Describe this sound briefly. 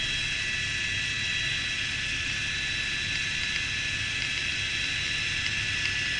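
Helicopter in flight heard from inside the cockpit: a steady high turbine whine over the low rumble of the rotor.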